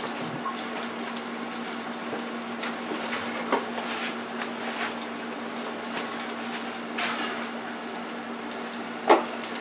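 Tempura-battered onion rings frying in an electric deep fryer: hot oil bubbling and crackling steadily over a low hum. A sharp clack sounds near the end.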